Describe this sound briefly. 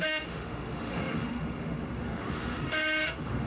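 Steady engine and road rumble heard from inside a moving vehicle on a highway.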